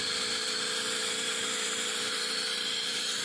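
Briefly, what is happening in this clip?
Homemade five-rotor micro Tesla turbine spinning at speed on compressed air, giving a steady high whine over the hiss of the air rushing through it.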